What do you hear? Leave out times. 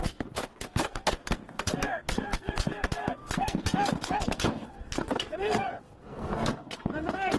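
Sustained gunfire, many shots in rapid, uneven strings.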